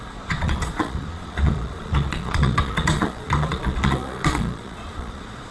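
Typing a short search phrase on a computer keyboard: a quick run of key clicks lasting about four seconds, then a single soft low thump near the end.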